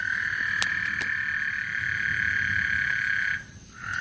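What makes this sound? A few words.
frog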